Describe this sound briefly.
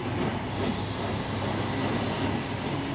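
LNER High Speed Train, its Mark 3 coaches rolling slowly past, with a steady low diesel engine drone under the running noise.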